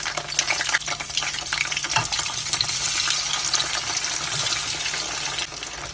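Garlic and chilies sizzling in hot vegetable oil in a wok: a dense hiss with many sharp pops. Halved cherry tomatoes are tipped in partway through, and the sizzle eases near the end.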